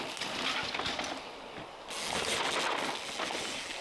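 Mountain bike tyres crunching and skidding over loose, dry trail dirt as the bike passes close by, with crackles and rattles. It comes in two bouts, a short one at the start and a longer one about two seconds in.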